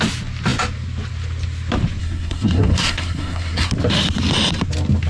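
Scattered knocks and clicks of a person moving about and stepping in an RV entry doorway, a cluster of them about two and a half seconds in, over a steady low hum.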